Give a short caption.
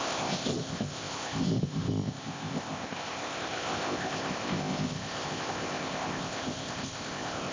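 New R255 subway work locomotive running toward the platform, a steady low hum under heavy wind noise on the microphone.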